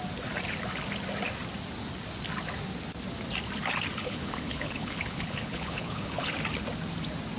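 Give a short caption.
Shallow muddy water splashing and sloshing in short irregular bursts as a person wades and works a bamboo plunge-basket fish trap down into it by hand.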